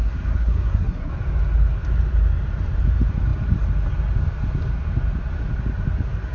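Steady low rumble of a car driving slowly on a gravel road, heard from inside the cabin: engine and tyre noise.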